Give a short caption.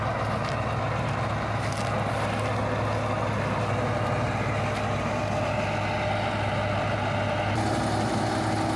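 Massey Ferguson 385 tractor's diesel engine running steadily under load while powering a wheat-straw chopping machine, a constant heavy drone with a steady whine over it.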